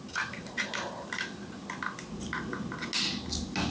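A few light plastic clicks and faint handling sounds, the sharpest about three seconds in: cable plugs being pushed into the sockets of a 70mai Dash Cam Pro Plus.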